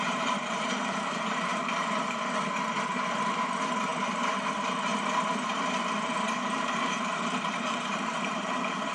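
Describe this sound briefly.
Ford tractor engine running steadily while it powers a one-row International Harvester corn picker that is picking ear corn. The engine and picker together make an even, unchanging machine drone with a steady hum.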